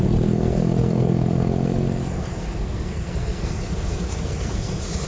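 A motor engine runs steadily for about two seconds, then fades away, leaving a steady low rumbling noise.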